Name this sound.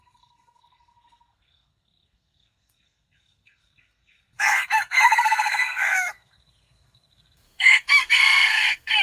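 rooster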